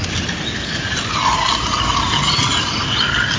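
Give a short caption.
Steel concrete edging tool scraping and rubbing along the edge of still-wet concrete in faint, irregular strokes as the top corner of the wall is rough-rounded.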